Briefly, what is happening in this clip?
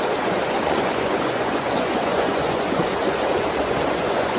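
Shallow river flowing, a steady, even rush of water.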